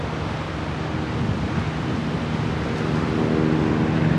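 Ocean surf washing onto a beach, a steady rushing noise. A low hum underneath grows louder near the end.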